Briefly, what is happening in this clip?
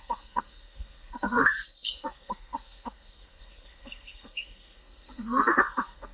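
Silver pheasants calling.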